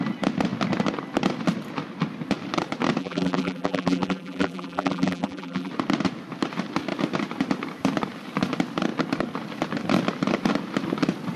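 Aerial fireworks display: shells bursting in a dense, unbroken run of bangs and crackles, many a second, with no pause.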